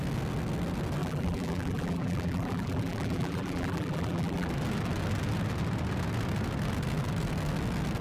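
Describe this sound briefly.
Delta IV Heavy rocket's three RS-68A first-stage engines firing during the climb after liftoff: a loud, steady rumble, heaviest in the low end.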